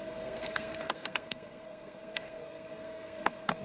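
Steady low-level background hum with about ten light, sharp clicks and taps scattered through it.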